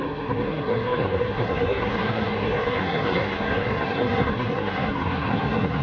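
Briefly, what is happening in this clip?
Diesel-hauled coal train passing close.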